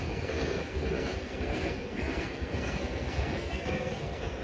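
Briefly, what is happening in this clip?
Freight train cars rolling past: a steady rumble with wheels clacking over rail joints.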